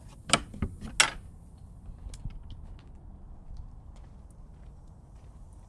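Two sharp metallic clicks from a wooden fence gate's latch as the gate is worked open, followed by a low rumble with a few faint ticks.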